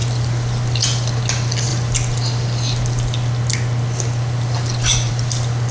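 Close-up chewing and wet mouth smacks of people eating, with scattered short clicks, over a steady low hum.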